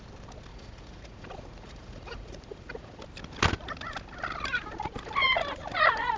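Sped-up workshop hand work on an engine cylinder head: faint ratchet clicks and tool taps, a sharp metal clink about three and a half seconds in, then high, squeaky, warbling sounds that are the loudest part, in the last few seconds.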